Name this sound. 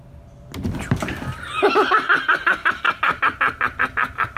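laughter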